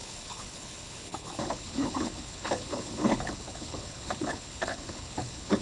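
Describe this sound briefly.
Old wooden clapboard siding being pried at by hand with a tool.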